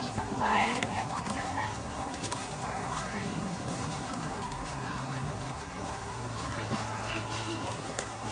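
Horses walking on the arena's sand footing, their hoofbeats mixed with faint voices in the background.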